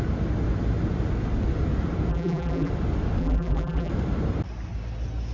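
Cabin noise inside a moving coach bus: a steady rumble of engine and road. About four and a half seconds in it cuts abruptly to a quieter rumble outdoors.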